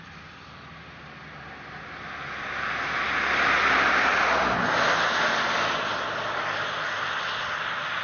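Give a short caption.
Tractor engine running steadily as it pulls a potato planter through the field.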